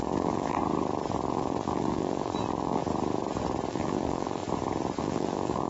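Tabby kitten purring faintly, in short pulses.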